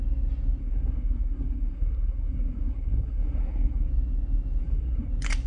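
Steady low rumble of room background noise, with nothing else standing out.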